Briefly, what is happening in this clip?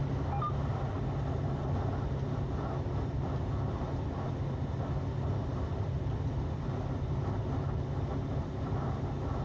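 Steady engine and road noise heard inside the cab of a moving vehicle, a constant low rumble under an even hiss.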